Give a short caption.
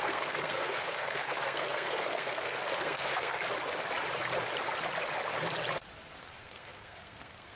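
Steady rushing sound of running water.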